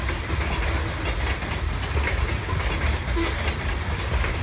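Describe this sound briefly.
Loaded covered hopper grain cars of a freight train rolling past, wheels clicking over rail joints above a steady low rumble.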